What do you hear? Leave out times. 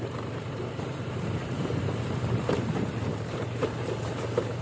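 Motorcycle engine running steadily while riding over a rough, wet stone road, with irregular knocks and rattles from the bumps.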